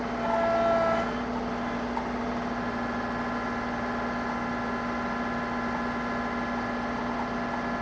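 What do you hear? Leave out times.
John Deere 2038R compact tractor's diesel engine running steadily with a constant whine while the front loader works the bucket against a stump.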